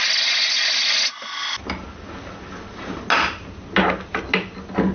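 Twist drill cutting into a steel block, a steady hiss that stops about a second in. Then a few sharp clicks as the drilled metal parts are handled.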